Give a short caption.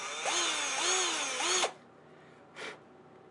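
Handheld power drill with a 1 mm bit drilling holes through a copper-clad circuit board, run in short bursts with pauses between.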